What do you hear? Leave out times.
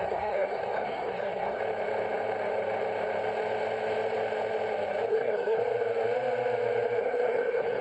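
Quadcopter's electric motors and propellers whining steadily, picked up close by the camera on the drone.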